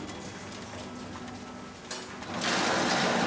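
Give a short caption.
Steel miners' cage travelling in a mine shaft.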